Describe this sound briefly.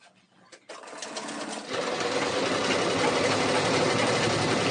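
Black domestic sewing machines stitching cloth in steady runs.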